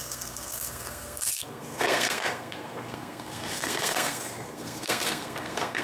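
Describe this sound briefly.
Food frying in oil in a pan, a steady crackling sizzle with sharp pops.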